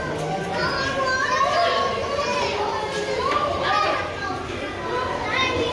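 Children's voices, talking and calling out, with several voices at once, in an indoor hall.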